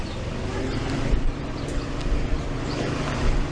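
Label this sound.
engine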